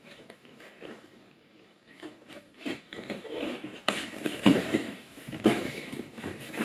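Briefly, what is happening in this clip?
Scissors cutting through packing tape on a cardboard shipping box, in small clicks and crackles.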